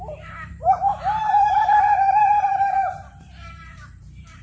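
A rooster crows once: a long, wavering call of about two and a half seconds. Crows caw briefly before and after it.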